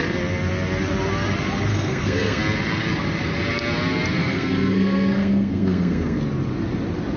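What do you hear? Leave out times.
Road traffic: engines of passing motor vehicles running steadily.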